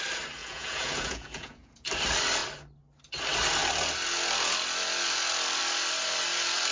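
Power saw cutting through plastic dust-collection pipe. It runs for about three seconds, stops briefly, then cuts steadily until near the end.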